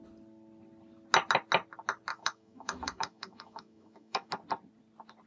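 Table knife and fork cutting through a crisp toasted sandwich on a ceramic plate: a run of sharp clicks and crunches as the blade saws the crust and the cutlery ticks against the plate, in irregular clusters.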